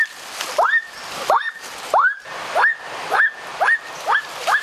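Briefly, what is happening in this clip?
A bird giving a long series of short rising whistled notes.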